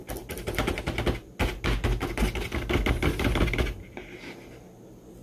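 Rapid, irregular small clicks and crackles from hands working a subwoofer's cone and spider around on the basket, for about four seconds, then stopping.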